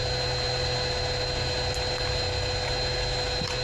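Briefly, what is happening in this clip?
Steady electrical hum and hiss with a faint high tone, broken by scattered sharp clicks and taps of a prying tool and card against a Nokia 7.2's back cover.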